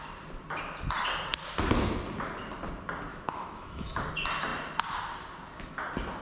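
Table tennis rally: the celluloid-type plastic ball is struck back and forth between rubber-faced rackets and bounces on the table. It makes a quick, irregular run of sharp clicks, each with a short ringing ping, in an attacker-versus-chopper exchange.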